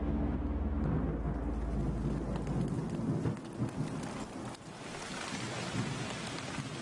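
Heavy rain pouring, with a low rumble of thunder that dies away about three seconds in. The rain then carries on alone as a steady hiss.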